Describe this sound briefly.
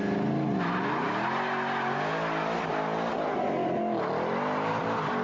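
Ford Mustang Shelby GT500's supercharged V8 revving hard as the car launches with traction control off, its pitch rising and dipping several times.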